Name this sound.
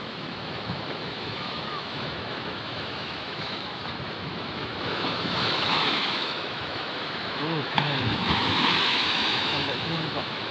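ocean waves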